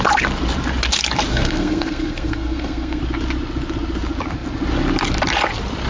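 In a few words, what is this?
car tyre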